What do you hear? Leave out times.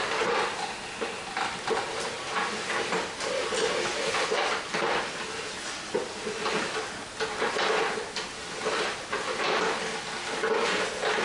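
Irregular clacks and knocks as a pug puppy bites, paws and jostles a Mint robotic floor cleaner on a tile floor, its plastic body knocked about. A faint steady hum runs underneath.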